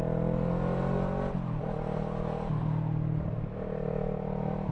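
Motorcycle engine running on the move, its note climbing gently, then dropping about one and a half seconds in and shifting up and down a few more times, over steady road and wind noise.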